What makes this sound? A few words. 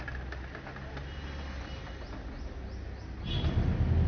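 car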